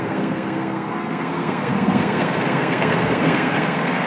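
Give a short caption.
Diesel engine of a KiHa 125 railcar, heard from inside the car directly above the engine, idling with a steady hum.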